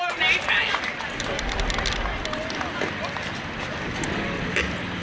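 Outdoor ambience of distant, indistinct voices with wind rumbling on the microphone, and one sharp click about four and a half seconds in.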